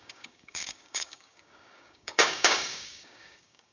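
Metal clinks from a socket, axle nut and washers coming off an ATV front wheel hub: two sharp clinks about a second in, then a louder clank that rings out for about a second, and a last tick near the end.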